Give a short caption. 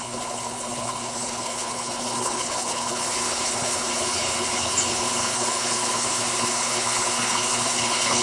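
Brushed electric motor spinning up and driving a belt-driven homemade generator, its whine rising steadily in pitch and loudness as it gains speed and the generator's charging current into the battery climbs.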